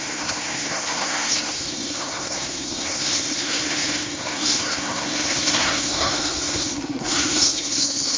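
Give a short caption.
Compressed-air blow gun hissing as it blasts water off a car's wheel and bodywork, surging and easing as the nozzle moves.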